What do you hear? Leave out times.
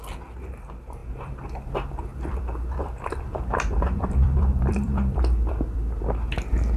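A person biting and chewing the meat off a sauced bone-in chicken drumette close to the microphone, with many small mouth clicks throughout.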